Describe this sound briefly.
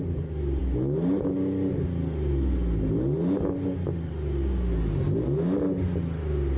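Twin-turbo 3.5-litre EcoBoost V6 of a 2018 Shelby Raptor Baja pickup being revved.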